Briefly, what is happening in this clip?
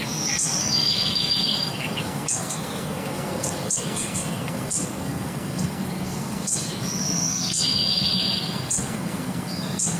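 Birdsong.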